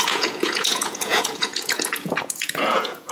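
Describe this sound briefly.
Close-miked eating sounds of a person eating spicy beef small-intestine hot pot from a wooden spoon: wet chewing and lip smacks throughout.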